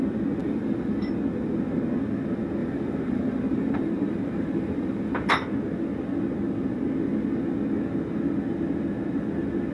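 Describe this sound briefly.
Forge running with a steady low roar.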